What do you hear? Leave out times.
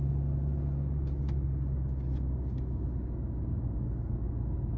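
Steady low rumble of a car on the move, heard from inside the cabin: engine hum and tyre noise, with a few faint clicks.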